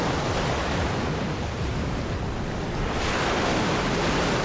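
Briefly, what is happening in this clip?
Waves breaking and washing up the beach.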